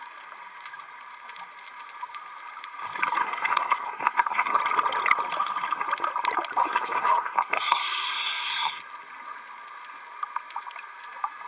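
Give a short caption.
Scuba diver breathing through a regulator underwater.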